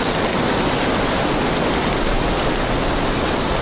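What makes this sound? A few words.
wind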